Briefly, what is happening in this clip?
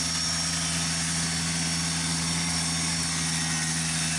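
Kubota BX1870 compact tractor's three-cylinder diesel engine running steadily as it plows snow.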